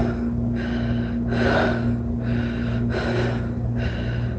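A woman breathing heavily and audibly close to the microphone, a breath in and out about every second and a half, over a steady low hum.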